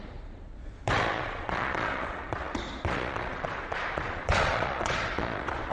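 Irish dance hard shoes striking a hard floor in irregular taps and stamps, each ringing on with a roomy echo; two heavier strikes stand out, about a second in and about four and a half seconds in.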